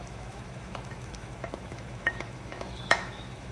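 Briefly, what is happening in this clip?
Menudo stew simmering in a pot with a steady bubbling hiss over a low hum. Scattered knocks and clinks come as diced carrots and potatoes are tipped in from a plate and stirred with a wooden spoon.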